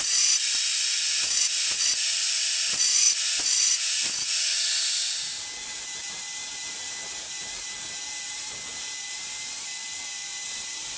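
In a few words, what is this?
belt grinder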